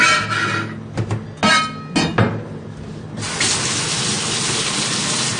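Kitchen knife chopping green onions on a cutting board, a few uneven knocks, then the kitchen faucet turned on about three seconds in, water running steadily over an eggplant held under it.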